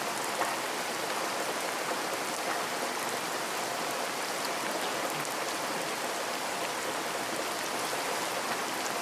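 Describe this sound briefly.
Steady rain falling, an even unbroken hiss of drops.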